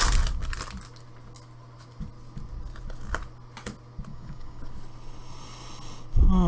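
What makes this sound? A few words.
card pack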